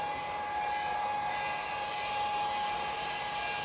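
Model freight train of coal hopper cars rolling past on the track: a steady rolling rumble of wheels on rail, with a steady high-pitched whine over it.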